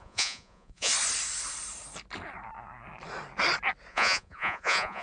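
A person's breathy vocal noises: a long hiss lasting about a second, then a run of short, sharp gasps or snorts.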